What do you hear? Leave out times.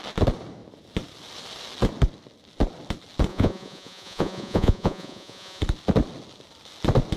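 Aerial fireworks display: a rapid, unbroken string of sharp bangs from bursting shells, with crackling and hissing from the burning stars between the bangs.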